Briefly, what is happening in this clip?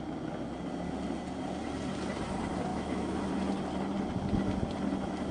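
Bounder power wheelchair's electric drive motors running at full throttle, drawing about 20 amps, with the wheels rolling over pavement.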